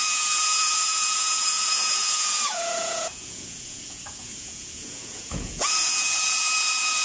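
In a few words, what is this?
air ratchet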